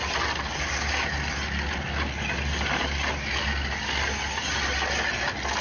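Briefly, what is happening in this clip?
Electric 1/8-scale RC short-course truck, a Hobao Hyper SC8 on a 4S LiPo, driving on loose gravel: drivetrain whirring and tyres crunching, the sound rising and falling as it speeds up and slows.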